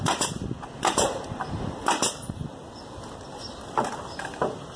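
Pneumatic nail gun firing 2-inch nails into wooden fence boards: three sharp shots about a second apart, then two fainter ones near the end.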